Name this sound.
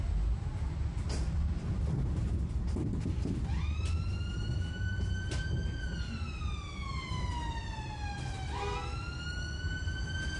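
siren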